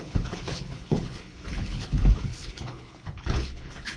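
Handling noise of a person carrying a small indoor blimp through a doorway: irregular bumps, knocks and shuffling, with the loudest low thump a little over two seconds in.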